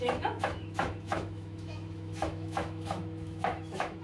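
Sharp knocks at an uneven pace, about three a second, like chopping on a board, over a steady low hum.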